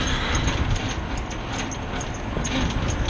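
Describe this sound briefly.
Semi-trailer landing gear being cranked by hand, the gearbox clicking and rattling steadily with each turn of the crank handle over a constant low rumble.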